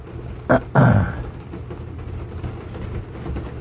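Two short, sharp noises from a person close to the microphone about a second in, the second trailing off, over a faint steady background.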